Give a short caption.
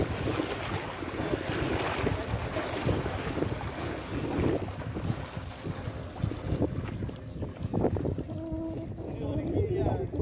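Wind buffeting the microphone over seawater washing against the rocks of a breakwater: a steady, rumbling rush.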